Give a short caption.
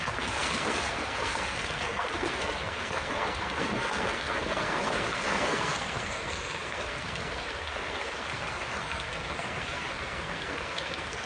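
Creek water flowing steadily.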